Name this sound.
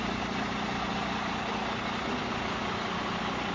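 truck engine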